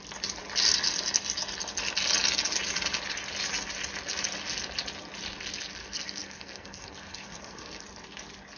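Hot caramel sizzling and crackling in a cast-iron skillet as pineapple pieces are set into it. The sizzle starts about half a second in, is loudest for a few seconds, then dies down. A faint steady hum lies underneath.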